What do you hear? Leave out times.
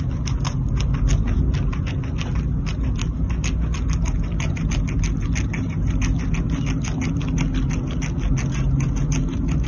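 A guinea pig quickly chewing its way up a stalk of fresh parsley: a fast, steady run of small crisp crunches over a low rumble.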